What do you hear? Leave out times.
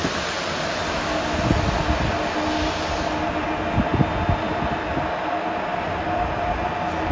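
Sapporo Tozai Line 8000-series rubber-tyred subway train pulling out of the station.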